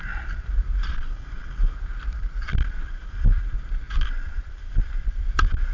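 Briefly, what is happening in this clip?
Skate skis scraping and gliding on groomed snow.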